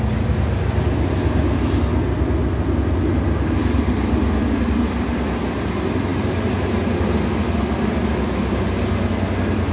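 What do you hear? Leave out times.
Cabin noise inside an Iveco Urbanway 18 articulated natural-gas bus: a steady hum and rumble of its engine and running gear.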